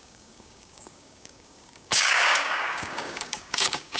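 A single shot from a CZ 455 .22 LR bolt-action rifle about two seconds in: a sudden sharp crack that rings out for about a second. It is followed near the end by a quick run of short sharp clattering sounds.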